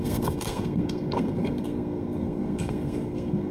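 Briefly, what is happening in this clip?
Kitchen knife slicing a cucumber on a wooden cutting board: scattered sharp taps of the blade hitting the board.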